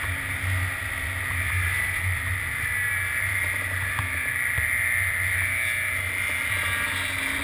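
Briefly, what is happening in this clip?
Snowmobile engine running while riding through snow, its pitch rising and falling with the throttle.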